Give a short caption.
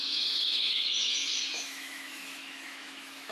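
A steady low hum under a pan of simmering chilli, with a few light clicks of a wooden spoon stirring it and birds chirping in the background.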